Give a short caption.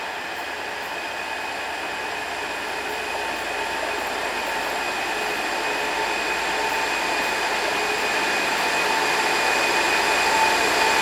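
Class 57 diesel locomotive's turbocharged EMD two-stroke engine running with a steady whine as it draws slowly closer, growing louder throughout.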